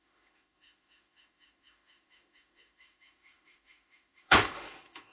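A bird calls in a series of short chirps, about four a second and slowly getting louder, then a single shot from a Taurus G3 9mm pistol cracks sharply about four and a half seconds in, firing a hand-loaded 125-grain round with a hot 5.8-grain powder charge; a couple of small clicks follow.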